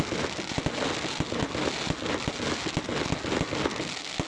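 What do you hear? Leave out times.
Fireworks display.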